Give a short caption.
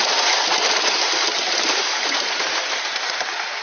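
Gauge One model passenger train running past on its track.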